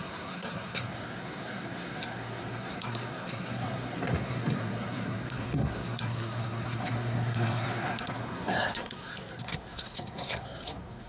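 A car engine idles close by as a low, steady hum, with scattered sharp clicks. Near the end comes a dense run of clicks and rattles with keys jangling as someone gets into a car.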